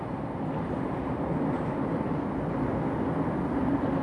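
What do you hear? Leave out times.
Interior noise of a CAF-built metro train running, heard inside the carriage.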